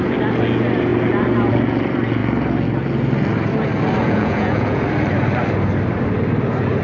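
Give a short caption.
Loud, steady drone of heavy military engines running, with crowd voices mixed in.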